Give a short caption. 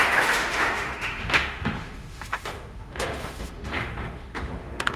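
Audience applauding.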